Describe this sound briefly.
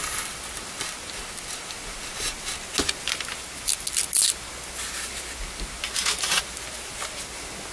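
X-Acto craft knife trimming washi tape along the edge of a wooden clothespin: scattered short scrapes and clicks.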